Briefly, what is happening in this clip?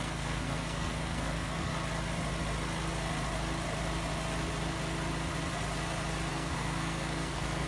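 Small engine running steadily at one speed, the power unit of firefighters' hydraulic rescue tools; an even, unchanging hum.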